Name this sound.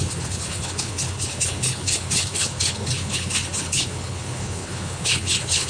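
paintbrush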